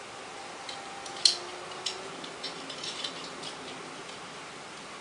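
Scattered small plastic clicks and snaps from a Transformers robot toy's joints and parts being moved by hand, with one louder snap about a second in and a quick run of clicks a little later.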